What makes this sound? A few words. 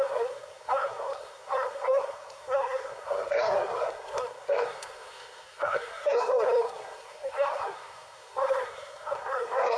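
dog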